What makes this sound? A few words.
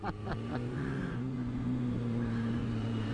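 motorcycle engine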